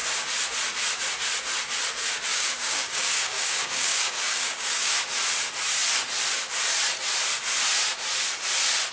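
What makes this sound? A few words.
sanding block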